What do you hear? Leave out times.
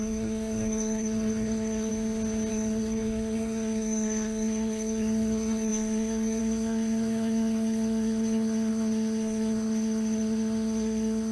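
TBS Discovery quadcopter's electric motors and propellers humming at a steady pitch with a faint high whine above it.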